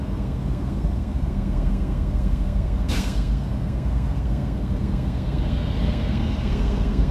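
Road traffic at an intersection: a steady low engine and road rumble, with one short, sharp hiss of a heavy vehicle's air brakes about two and a half seconds in. A truck passes near the end, adding a faint whine.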